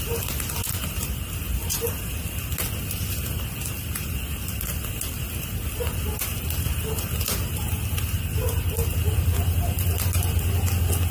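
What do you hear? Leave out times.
Firewood burning in a homemade perforated-can fire pit.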